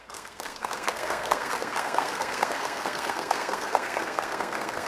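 An audience applauding, swelling up over the first second and then holding steady.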